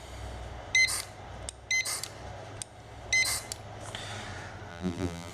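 Handheld USB barcode scanner beeping three times as it reads codes, each short beep followed at once by a brief buzzing whir of a Reely micro servo swinging to its new position.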